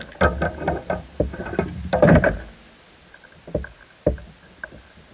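Knocks and clatter of handling a caught bass and its lure in a plastic fishing kayak: a busy run of hits, loudest about two seconds in, followed by a few single knocks.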